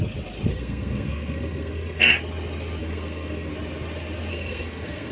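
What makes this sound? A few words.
excavator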